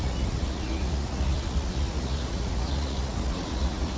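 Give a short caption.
Outdoor ambience.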